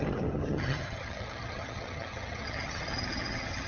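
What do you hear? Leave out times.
Heavy diesel machinery working.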